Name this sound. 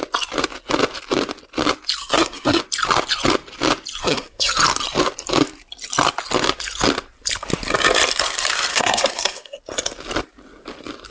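ice chewing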